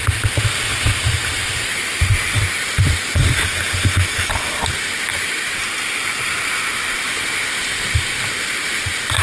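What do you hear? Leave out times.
Whitewater creek rapids rushing steadily, heard from a kayaker's helmet camera, with clusters of low thumps and a few sharp knocks as the plastic kayak and paddle bump over shallow rock.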